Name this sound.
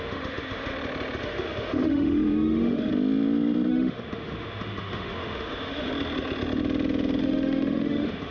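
motorcycle engine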